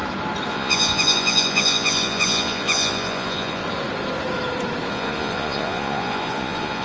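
Grey-headed lapwing giving a run of about seven short, sharp calls over about two seconds, starting about half a second in, over a steady background hum.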